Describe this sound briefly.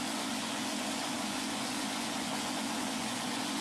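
A supercharged boat engine running.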